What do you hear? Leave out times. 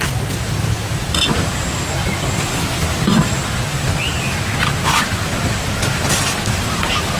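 A few light knocks and clicks from earthenware and bamboo being handled at a clay stove: an earthenware pot lid is lifted and set down, and bamboo tongs poke at the fire. Underneath is a low steady background hum.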